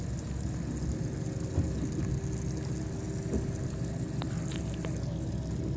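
Motorboat engines running steadily on the water, a constant low rumble with a faint steady hum.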